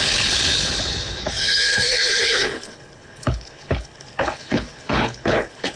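A loud rushing noise, then a short wavering call with a noisy edge, followed by a run of about seven thudding footsteps on a wooden floor, roughly two a second.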